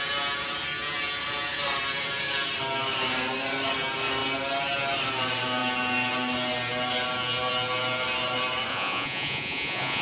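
Handheld angle grinder grinding the steel of a truck cab floor seam. It runs continuously with a harsh, hissing grind over a motor whine whose pitch sags and recovers as the disc is pressed into the metal.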